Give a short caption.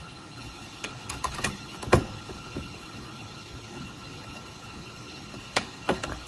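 Scattered clicks and knocks of plastic and sheet metal as the PCIe riser cage holding the GPU is handled, pressed down and latched into the server chassis. They come in a few short clusters.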